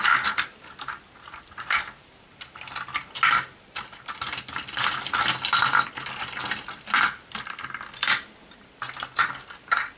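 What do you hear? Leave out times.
Hard plastic parts of a model engine kit clicking and clattering as pistons and connecting rods are handled and fitted onto the crankshaft: many irregular light clicks and knocks.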